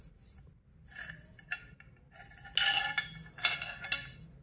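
Metal clinks and taps from a new motorcycle exhaust header pipe and its flange being handled, a few light clinks followed by louder ringing knocks about three and four seconds in.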